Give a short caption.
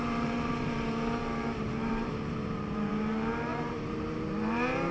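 Several sport-bike engines running together at steady revs, their pitch sliding up and down as riders work the throttle.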